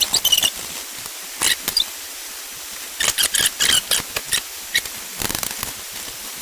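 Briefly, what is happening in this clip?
Pencil strokes scratching on paper as fur is sketched in, played back sped up.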